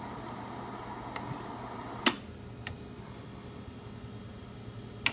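Sharp clicks from a Kenwood TS-520S transceiver's front-panel controls: one loud click about two seconds in, after which the steady background hiss drops away, as when the rig is switched from receive to send. Two fainter clicks follow, the last near the end.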